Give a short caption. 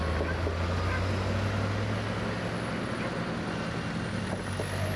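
Steady low rumble of a heavy vehicle's engine.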